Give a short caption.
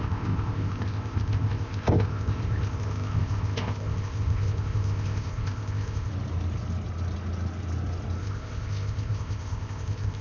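Boat livewell pump running with a steady low hum while water trickles into the livewell.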